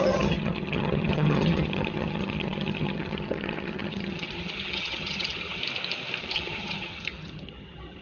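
Sautéed radish with chicken and pechay simmering in a pan: a steady bubbling sizzle with small crackles, and a single knock about a second in. The sizzle fades away near the end.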